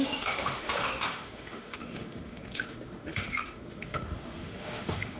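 Soup being ladled with a ceramic spoon from a glass serving bowl into a bowl: liquid pouring and dripping, with the spoon clinking against the bowls several times.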